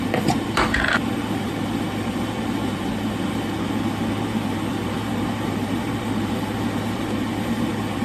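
Small hard objects clicking and clinking a few times about half a second in, over a steady low hum.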